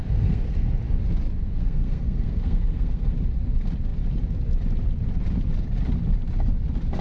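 Steady low rumble of a vehicle driving over a rough unpaved road, tyres and engine running, with wind buffeting the microphone. A couple of faint rattles come about seven seconds in.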